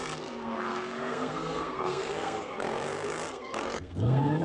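Dodge Charger V8 held at high revs during a smoky burnout donut, the engine note wavering up and down over tire squeal. Near the end the revs climb sharply and it gets louder.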